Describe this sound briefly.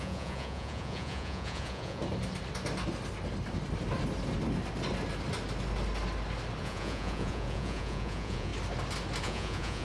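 Freight train of black tank cars rolling slowly past, wheels clicking over the rail joints in an irregular clickety-clack over a steady low rumble.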